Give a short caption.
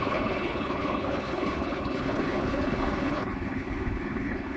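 Small boat under way, water rushing and splashing along the hull over the steady whine of a 2,000-watt e-bike motor driving a converted outboard.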